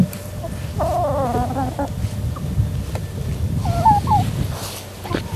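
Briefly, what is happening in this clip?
Backyard laying hens making gentle clucking calls.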